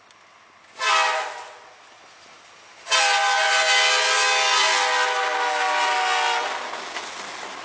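Air horn of a CSX SD70ACe diesel locomotive leading a freight train: a short blast about half a second in, then a long blast of about three and a half seconds, several notes sounding together. After the horn stops, the rumble and wheel clatter of autorack cars rolling past close by.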